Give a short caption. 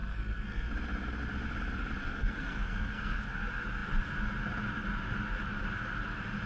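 Enduro dirt bike engine running at speed under the bike-mounted camera.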